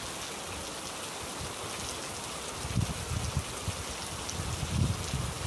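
Steady rain falling, an even hiss with scattered faint drop ticks. Short clusters of low, muffled bumps come about two and a half seconds in and again about four and a half seconds in.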